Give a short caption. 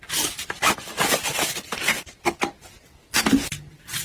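Packing and handling noises: plastic sleeves, papers and small packets rustling, and items being scraped and set down, in short separate bursts with gaps between.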